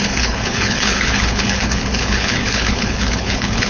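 Grilled cheese sandwich filled with linguine and meat sauce frying in butter in a frying pan on an electric burner: a steady sizzle with fine, constant crackling.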